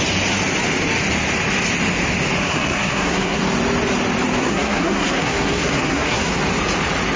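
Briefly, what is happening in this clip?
Steady motor-vehicle and traffic noise, running on without a break.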